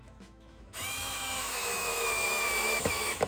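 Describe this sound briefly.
Cordless electric screwdriver driving screws into wood in two runs, its motor whining and dipping in pitch under load.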